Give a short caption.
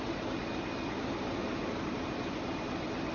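Wärtsilä 8L50DF eight-cylinder in-line dual-fuel marine engine running, heard close up in the engine room as a loud, steady, unchanging mechanical noise with a thin steady whine above it.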